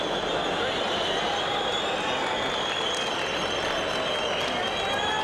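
Crowd applauding and cheering, with a high, slightly wavering whistle held over the noise.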